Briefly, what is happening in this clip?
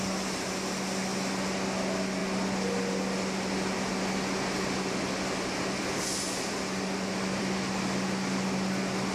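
New York City Subway R62 train standing in the station: a steady electrical hum from the idling cars, broken by three short hisses of released air.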